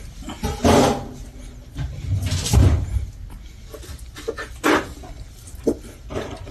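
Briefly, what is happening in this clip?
A domestic cat chewing on fish scraps with the bones still attached, giving scattered wet clicks and short crunches.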